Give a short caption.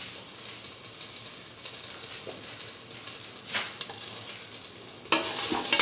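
Beetroot pieces, sliced onion and whole spices frying in oil in a steel pan: a steady sizzle with a few light clicks.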